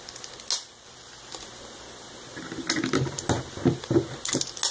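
Plastic Lego bricks clicking and clacking as fingers handle a small Lego safe and work at its top plate: one sharp click near the start, then a run of irregular clicks and taps from about halfway through.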